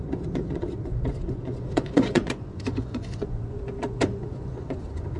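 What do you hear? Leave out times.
Scattered clicks and knocks of a screwdriver and metal parts being handled inside an HVAC unit's control compartment, over a steady low rumble.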